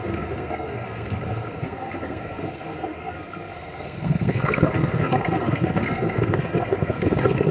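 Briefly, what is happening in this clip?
Underwater ambience with the bubbling rumble of scuba divers' exhaled regulator bubbles.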